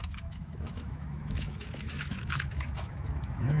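Car keys jangling, with scattered light clicks and knocks of handling; the van's engine is switched off.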